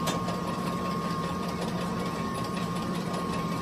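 Rubber hose extruder running steadily as it pushes out black rubber hose: a constant machine hum with a steady high whine over it, and a sharp click about a third of a second in.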